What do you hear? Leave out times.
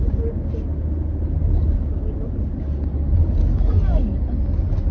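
Road noise inside a moving car's cabin: a steady low rumble of engine and tyres.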